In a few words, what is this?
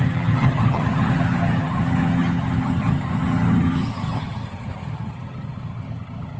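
truck engine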